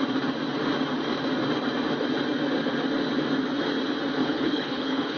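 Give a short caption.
Freight train boxcars and tank cars rolling steadily past, a continuous noise of wheels on rail.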